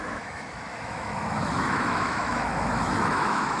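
A car driving past at speed on a wet road, its tyre noise swelling from about a second in and loudest around three seconds in.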